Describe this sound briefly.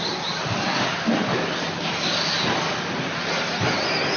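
Radio-controlled 4wd short course trucks racing on a carpet track: high motor whines rising and falling over a steady hiss, with a few sharp knocks.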